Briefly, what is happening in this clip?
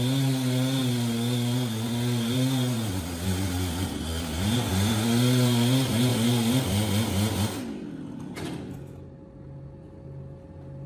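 Large chainsaw with a Stihl bar running under load as it cuts through a thick hardwood log, its engine note wavering as the chain bites.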